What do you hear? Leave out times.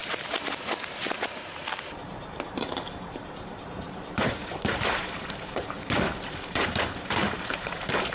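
A car tyre rolls over a row of liquid-filled plastic tubes and bursts them one after another.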